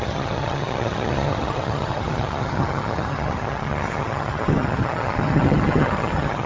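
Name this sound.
ambient noise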